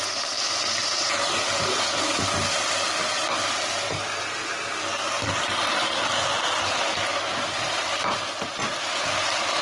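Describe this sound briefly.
Ground meat and sliced hot dogs sizzling steadily in a pot while a wooden spoon stirs them, with a few sharp clicks.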